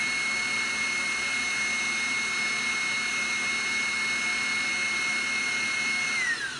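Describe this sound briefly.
Electric stand mixer running steadily, whipping marshmallow mixture, with a high, even motor whine.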